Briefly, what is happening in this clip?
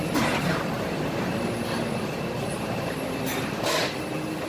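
Steady rushing roar of commercial kitchen equipment, with two sharp metal clanks as the lid of a large stainless-steel drum roasting oven is handled.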